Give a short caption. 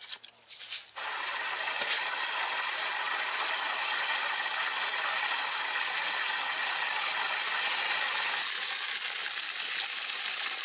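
Dirty water being bailed out of a small garden pond with a bucket, in irregular splashing bursts.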